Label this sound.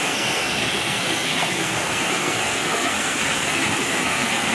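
waterfall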